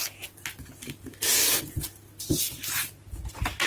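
Craft knife slicing along the edge of a sheet of adhesive stamper's roll, a steady scratchy hiss that stops under half a second in. Then come a few short rustles and scrapes of the card and sheet being handled, and a sharp tap near the end.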